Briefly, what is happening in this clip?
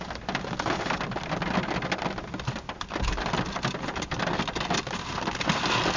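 Rain falling on a car, heard from inside the cabin: a dense, steady spatter of separate drops striking the roof and glass.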